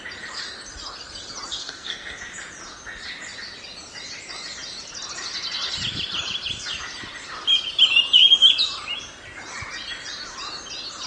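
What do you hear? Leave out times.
Several songbirds singing outdoors, a mix of short chirps and fast trills that overlap throughout.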